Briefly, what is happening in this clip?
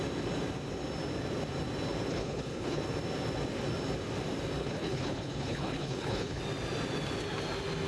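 Cabin noise of a Boeing 717 taxiing after landing: a steady rumble from its rear-mounted Rolls-Royce BR715 engines and the rolling gear.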